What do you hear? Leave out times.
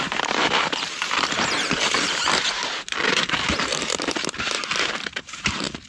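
Alpine touring skis with climbing skins shuffling and crunching over snow, with clothing rustling as the skier ducks under a snow-laden tree: an irregular run of scrapes and crunches.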